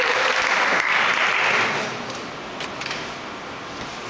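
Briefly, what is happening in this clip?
Audience applauding.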